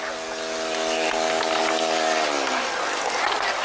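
A small model airplane engine buzzing at a steady pitch, then dropping in pitch and fading a little past halfway. A sharp knock sounds near the end.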